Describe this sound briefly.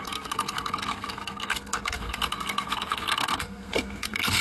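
Electric screwdriver running steadily as it backs long screws out of a plastic instrument case, with rapid irregular clicking throughout.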